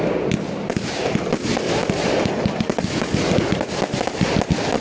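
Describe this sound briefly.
Firework batteries firing with aerial bursts exploding overhead.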